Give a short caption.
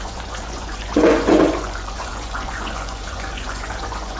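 Wooden spoon stirring a thick palm-oil stew of meat and fish in a metal pot, with wet sloshing and small scrapes and clicks against the pot over a steady low hum.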